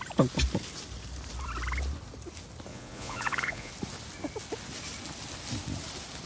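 Turkey gobbling twice, each gobble a quick rattling series of notes, about a second and a half apart, with a few soft knocks around them.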